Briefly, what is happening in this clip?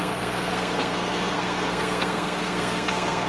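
TYM 2515 compact tractor's three-cylinder diesel engine running steadily while it powers the backhoe attachment digging a trench, with a higher tone that comes and goes as the hydraulics work.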